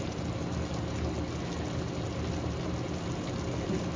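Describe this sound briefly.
Broth boiling uncovered in a large stainless-steel stock pot on a gas burner: a steady bubbling and simmering hiss.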